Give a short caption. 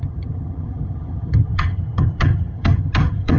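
Hammer driving a nail through timber corner capping into a wooden shed's cladding.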